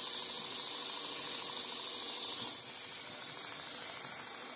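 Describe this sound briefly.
CNC leather pattern sewing machine running, with a loud, steady hiss of compressed air that starts suddenly, over a faint steady hum from the machine.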